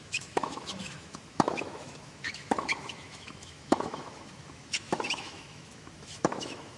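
Tennis rally on a hard court: sharp racket hits and ball bounces about a second apart, some in quick pairs, with short high squeaks of tennis shoes on the court between them.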